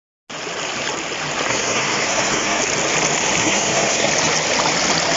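Shallow stream water running and trickling over leaves and stones. It fades in about half a second in and grows gradually louder.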